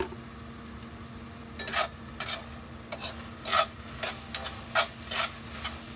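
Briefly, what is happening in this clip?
Steady hiss from a saucepan heating over a gas stove burner.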